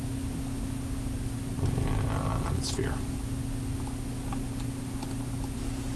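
A steady low hum, with a brief faint mutter or breath about two to three seconds in.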